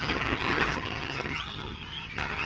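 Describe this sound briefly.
Electric motor of a radio-controlled truck running on a 3S battery, its whine rising in pitch again and again as the throttle is punched, with its tyres spinning on icy mud. A constant low rumble lies beneath.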